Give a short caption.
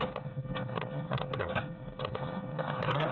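Downhill mountain bike clattering and rattling over a rough trail, with many sharp knocks from the wheels hitting roots and rocks and a rush of wind over the camera microphone.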